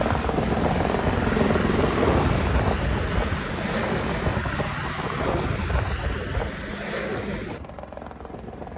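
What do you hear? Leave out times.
Helicopter rotor and engine noise, loud and close overhead while it drops water on a woodland fire from a slung bucket.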